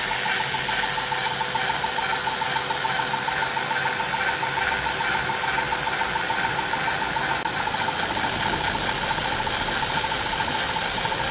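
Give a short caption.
Corded valve-lapping tool running steadily, spinning a valve back and forth against its seat in a Yamaha Aerox cylinder head to clean off carbon deposits: a continuous, rapid ratcheting chatter.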